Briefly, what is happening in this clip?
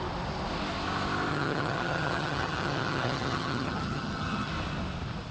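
Yamaha R15 V3's 155 cc liquid-cooled single-cylinder engine pulling in third gear, its note rising steadily as the bike accelerates.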